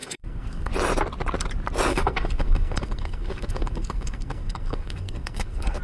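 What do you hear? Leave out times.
Close-up eating sounds: chewing with many short wet mouth clicks.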